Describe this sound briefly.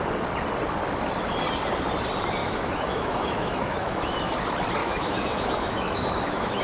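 Woodland ambience: small songbirds chirping and calling on and off in the surrounding trees over a steady rushing background.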